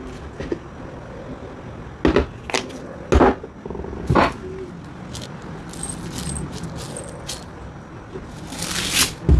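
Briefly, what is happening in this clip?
A glass jar clinking and rattling as dry white crystals such as sugar or salt are shaken and poured into it.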